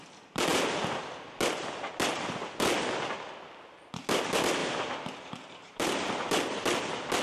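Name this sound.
fireworks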